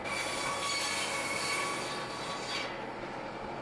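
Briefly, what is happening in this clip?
Table saw cutting into the wooden shoulder of a cricket bat to take out the broken handle for a new one.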